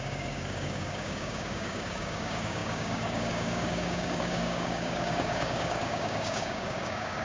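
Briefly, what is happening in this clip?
A Cummins Big Cam inline-six turbo diesel in a 1987 Peterbilt 379 semi truck, running with its pitch rising and falling as engine speed changes.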